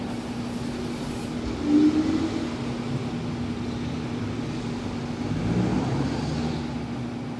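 Steady low background hum over a constant rumble, with a brief louder sound about one and a half seconds in.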